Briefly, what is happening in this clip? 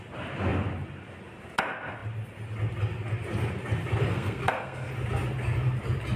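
Cleaver chopping through grey emperor fish on a wooden block.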